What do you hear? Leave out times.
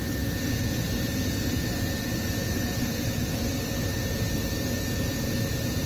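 Steady low rumble and hiss of outdoor background noise, with one faint high steady tone.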